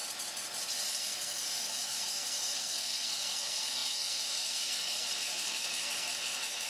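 A 1/2-inch spindle gouge cutting into wood spinning on a lathe: a steady hiss of shavings peeling off, a little stronger from about half a second in.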